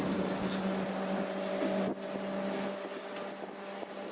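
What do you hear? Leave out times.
SLM-built 1910 steam rotary snowplough Xrotd 9213 running past on rails with a loud rush and rumble and a steady hum.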